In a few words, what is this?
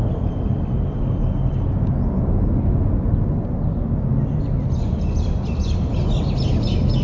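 birds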